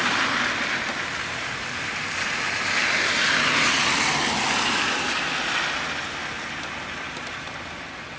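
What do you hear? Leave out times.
Steady rain falling, with scattered drops ticking.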